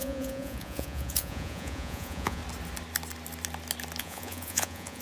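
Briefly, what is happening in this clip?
Plastic shrink-wrap on a small cardboard box being peeled and torn off by its tear strip, giving scattered crinkles and sharp little clicks.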